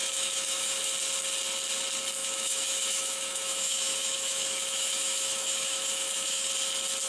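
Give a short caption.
Stick-welding arc on stainless steel crackling and hissing steadily as the electrode burns during a vertical-up cover pass, over a steady hum.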